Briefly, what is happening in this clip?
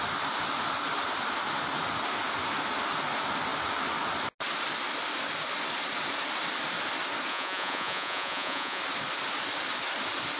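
Heavy rain falling: a steady, even hiss.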